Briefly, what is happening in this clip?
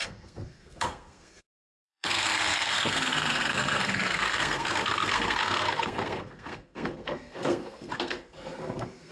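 A cast iron griddle being handled on a steel workbench: scraping, rubbing and metal knocks and clanks.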